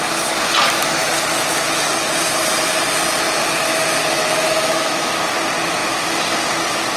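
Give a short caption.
Diesel engines of a New Holland T7.245 tractor and a Hitachi Zaxis 210 excavator running steadily while the excavator loads slurry into the tractor's spreader.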